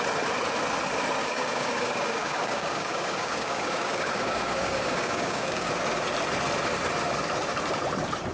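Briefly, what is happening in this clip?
Off-road vehicle's engine running.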